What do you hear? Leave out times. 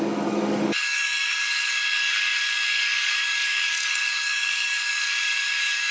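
Steady high-pitched electric whine made of several held tones over a hiss, with a few faint ticks.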